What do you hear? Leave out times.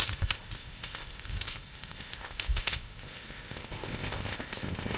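Snowstorm fountain firework burning.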